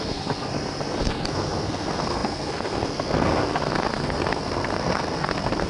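A quad bike travelling along a rough dirt track: steady rumbling noise with wind buffeting the microphone and frequent small rattles and knocks as it rides over the ruts.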